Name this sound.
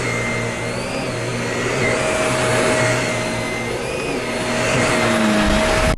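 vacuum cleaner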